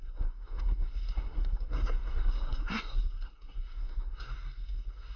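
Stand-up paddle strokes in river water, a splash or knock about once a second, over a steady low rumble of wind on the microphone.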